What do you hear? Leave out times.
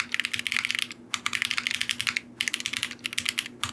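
Continuous fast typing on a Ginkgo65 65% mechanical keyboard with Hades linear switches, GMK keycaps, a polycarbonate plate, silicone gaskets and case foam: a dense stream of key strikes broken by a few brief pauses.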